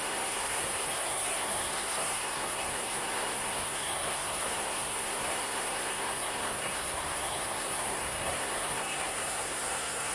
種瓜路, 桃米里草楠 - Sound of water and Cicada
Cicada sounds, Sound of water
Zoom H2n MS+XY
Nantou County, Taiwan, May 2016